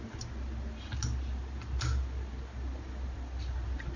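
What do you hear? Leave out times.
Irregular sharp taps and clicks of a filleted fish being handled on a bamboo cutting board, in small clusters, with low rumbling bumps between them.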